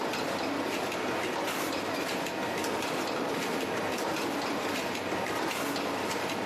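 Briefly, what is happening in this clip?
Boleto sea bream gutting machine running, a steady mechanical clatter with frequent clicks and knocks throughout.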